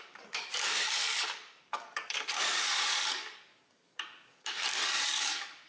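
Cordless power tool with a socket on an extension spinning bolts out of an intake manifold: three whirring runs of about a second each, with short clicks of the socket and bolts in between.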